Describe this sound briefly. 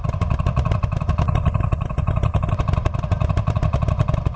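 Four vintage Landini tractors' single-cylinder hot-bulb two-stroke engines running steadily together under load, pulling a plough in tandem.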